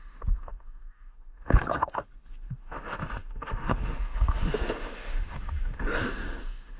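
River water splashing and sloshing as a sunken bicycle is dragged through the shallows onto rocks, with the camera at the surface. There is a sharp splash about one and a half seconds in, then a longer churning wash in the second half.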